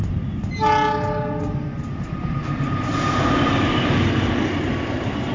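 A CC206 diesel-electric locomotive sounds one steady horn blast of about a second. It then passes close by hauling a passenger train, and the rumble of its engine and wheels on the rails swells to its loudest as the locomotive goes past.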